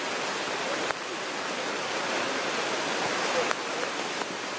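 A river in full flood: fast, muddy floodwater rushing past in a steady, even noise.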